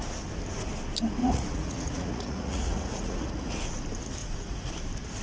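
Steady low rumble of a car driving, heard from inside the cabin, with a brief faint voice-like sound about one and a half seconds in.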